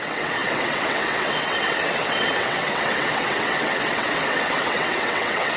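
Crickets calling steadily: a continuous high trill with an even, very high-pitched pulsing of about six beats a second.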